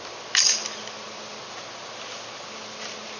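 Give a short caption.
Sharp metallic clicks of a custom Ruger 10/22 .22 rifle being handled and readied on the shooting rest.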